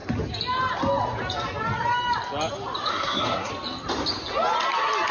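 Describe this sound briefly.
A basketball dribbling and bouncing on a hardwood gym court during play, with voices of players and spectators shouting over it.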